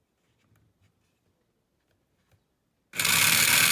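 A few faint clicks of wire leads being handled, then about three seconds in the 12 V DC motor of a portable tire inflator compressor starts abruptly and runs with a loud, steady whir. The motor turns, but its piston pump puts out no air.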